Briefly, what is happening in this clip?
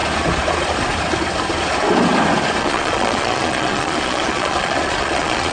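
Water splashing and sloshing as a polar bear moves through its pool with a floating buoy.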